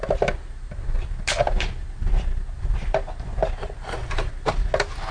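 Footsteps of someone walking in block-heeled sandals, a string of light heel knocks about one every half second.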